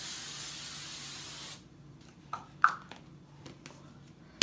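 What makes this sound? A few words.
hairspray can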